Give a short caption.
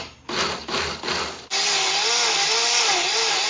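Countertop glass-jar blender chopping chunks of tomato and onion. It runs in a few short stop-start bursts.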